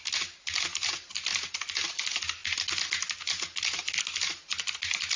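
Computer keyboard typing: a fast, continuous run of keystroke clicks with a brief gap just under half a second in, over a faint low hum.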